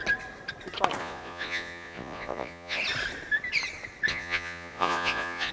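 Court shoes squeaking on the badminton court mat in short, high chirps as players shift their feet, with a few sharp clicks among them, the loudest about half a second in and again near the end.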